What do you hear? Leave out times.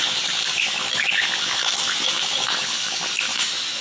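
Hot oil sizzling with scattered small crackling pops as fried potato balls are lifted out of it on a wire skimmer, the hiss dying down gradually.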